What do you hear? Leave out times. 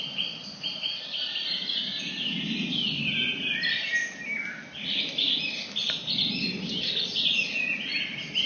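Woodland birdsong: several songbirds singing in overlapping chirping phrases.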